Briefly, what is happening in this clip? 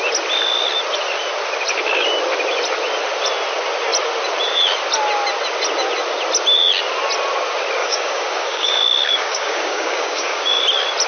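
Many short bird chirps over a steady hiss.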